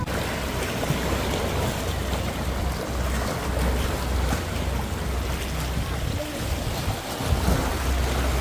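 Small sea waves washing over rocks and stone paving at the water's edge: a steady rush of surf.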